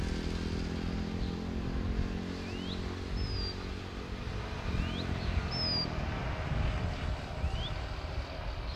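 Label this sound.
diesel locomotive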